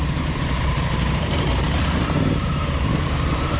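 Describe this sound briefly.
Parallel-twin adventure motorcycle engine revving up and falling back again and again as the bike rides off-road.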